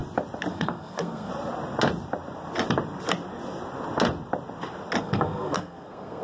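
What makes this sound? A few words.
door lock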